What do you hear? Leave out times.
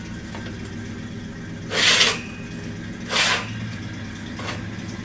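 Metal clanks and rattles of an E-track rail being slid into place on an abrasive chop saw and clamped in its vise, with a steady low hum underneath.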